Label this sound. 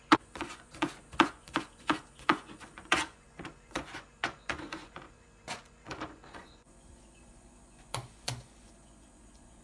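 food preparation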